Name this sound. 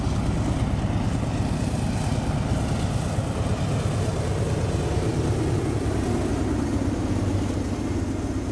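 freight train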